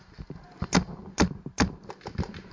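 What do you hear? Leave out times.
Paintball markers firing: sharp pops in irregular quick bursts of a few shots each, some loud and close, others fainter.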